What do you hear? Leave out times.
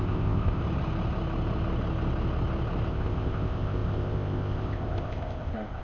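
Roll-off truck's engine running steadily on the road.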